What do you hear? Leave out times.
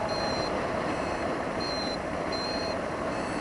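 Paragliding variometer beeping.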